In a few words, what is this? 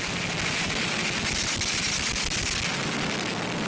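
dragster engine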